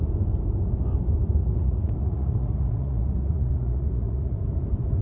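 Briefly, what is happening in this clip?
Steady low rumble of a car driving at highway speed, engine and tyre noise heard from inside the cabin.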